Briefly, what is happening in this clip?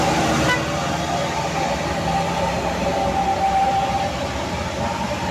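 Road traffic on a steep bend: heavy truck and car engines running, with held vehicle-horn tones.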